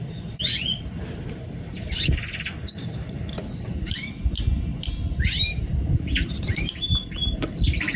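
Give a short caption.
Small birds chirping over and over, short falling chirps, with occasional sharp clicks and low handling noise from hands working a battery wire and a crimping tool.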